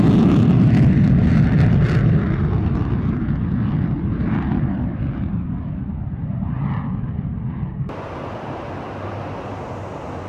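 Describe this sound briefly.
Fighter jet taking off on afterburner, its engine noise loud and rising as it passes.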